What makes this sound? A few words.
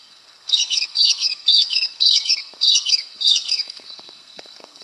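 bird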